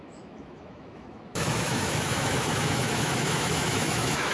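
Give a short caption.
A quiet background with faint ticks.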